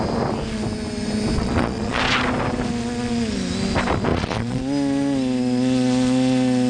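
FPV quadcopter's electric motors and propellers buzzing as it flies. The whine holds one pitch, dips and climbs back with the throttle about halfway through, then settles steady. There are brief gusts of wind noise on the onboard microphone.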